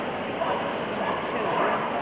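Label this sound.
dog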